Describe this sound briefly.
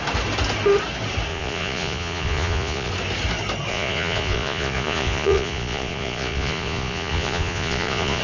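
HO slot cars running laps: a steady whir of the small motors on the track with a hum that swells and drops as the throttles are worked, and about six short low beeps at uneven intervals.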